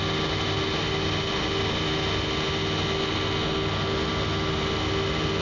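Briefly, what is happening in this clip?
Steady low hum over a noise bed.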